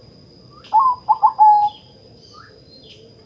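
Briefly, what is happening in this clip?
Zebra dove (perkutut) calling.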